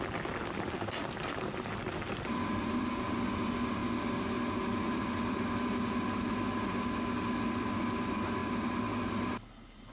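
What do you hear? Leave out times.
A pot of scorched, burnt food sizzling and bubbling.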